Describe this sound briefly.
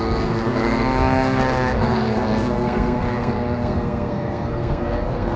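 Radio-control model Stampe biplane's engine and propeller running in flight.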